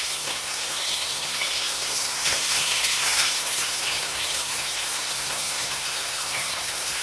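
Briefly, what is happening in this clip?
Meat frying in hot oil in a frying pan, sizzling steadily with the oil spitting.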